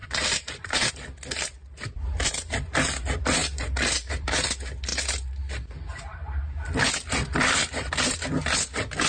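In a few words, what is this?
slime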